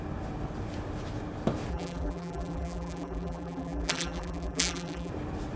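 Hands working soft scone dough on a floured stainless-steel bench and setting the pieces on a paper-lined baking tray: a knock, two short paper rustles and a soft low thump, over a steady low hum.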